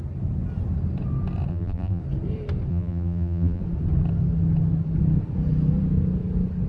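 Engine and road noise heard inside the cabin of a moving Suzuki Ertiga: a steady low rumble, with an engine hum that grows stronger about halfway through.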